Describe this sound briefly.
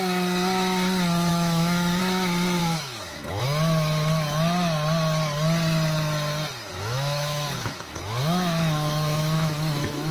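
Two-stroke chainsaw cutting anjili wood.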